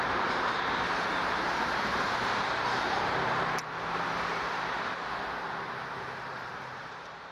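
Freight train cars rolling across a railway bridge, mixed with cars driving on the road beneath, as a steady dense rushing noise. A sharp click comes about four seconds in, after which the noise is quieter with a low steady hum, and everything fades out at the end.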